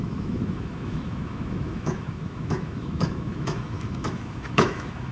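Wind on the microphone as a steady low rumble, with a series of sharp clicks from about halfway in, roughly two a second, the loudest one near the end.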